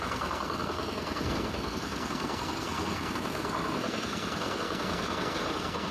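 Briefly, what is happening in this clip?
Engine of a concrete mixer lift machine running steadily during a test run.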